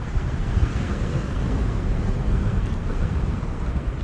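Ocean surf: small waves washing steadily onto a beach, with no single wave standing out.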